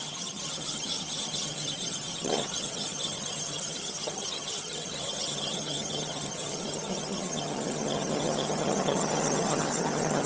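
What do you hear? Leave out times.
Spinning reel on a feeder rod being cranked steadily, its gears whirring with a thin high whine, as a 60 g feeder is wound in after a long cast.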